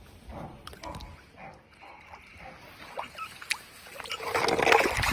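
Lake water splashing and lapping at the shoreline, with scattered small clicks and a louder splashing rush about four and a half seconds in.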